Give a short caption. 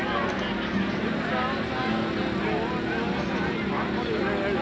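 An engine running steadily with a low drone, under the chatter of a crowd of onlookers.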